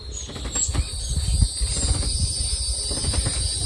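Steady high-pitched insect chorus from the woods, with an irregular low rumble underneath.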